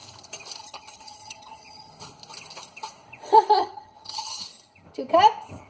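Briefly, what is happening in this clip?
Dry shreds of dehydrated hash browns poured from a glass mason jar into a measuring cup over a funnel.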